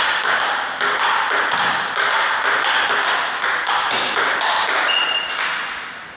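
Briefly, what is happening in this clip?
Table tennis ball struck back and forth by rubber-faced paddles and bouncing on the table in fast rallies.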